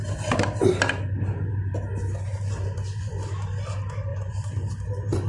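Knocks and scrapes of handling against a wooden nest box and wire cage, loudest about half a second in, over a steady low hum.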